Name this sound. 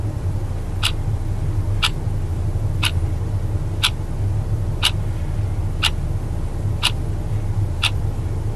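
clock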